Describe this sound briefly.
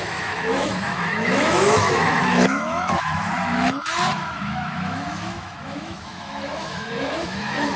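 Cars spinning donuts: engines revving hard in repeated rising sweeps over the screech of tyres skidding, with a few brief breaks.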